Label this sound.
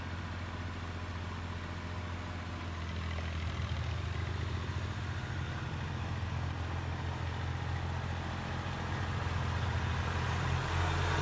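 tractor engine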